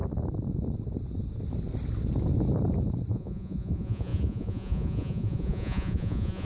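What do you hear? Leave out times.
Wind buffeting the microphone aboard a boat at sea, a steady low rumble mixed with the wash of the sea.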